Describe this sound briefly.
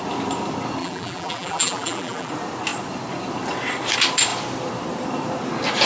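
Light metallic clicks and clinks of 6.7 Cummins rocker arms and valve-train hardware being handled and set in place on the cylinder head. They come in scattered clusters.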